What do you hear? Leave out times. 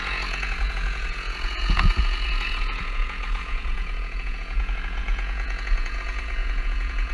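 Holzknecht HS 410 two-stroke chainsaw idling steadily between cuts, with a few knocks and clatters.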